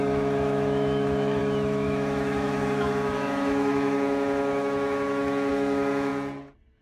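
Hockey arena goal horn blaring a long, steady chord over a cheering crowd, sounding for the home team's Canucks win; it cuts off suddenly near the end.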